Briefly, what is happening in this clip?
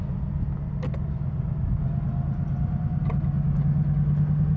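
Diesel switcher locomotive's engine running with a steady low drone as it moves slowly with a cut of freight cars.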